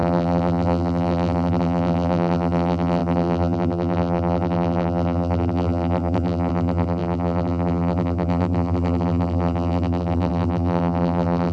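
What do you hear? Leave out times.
Harley-Davidson V-twin engine running steadily at cruising speed under the rider, with wind and road rush on the helmet-mounted microphone.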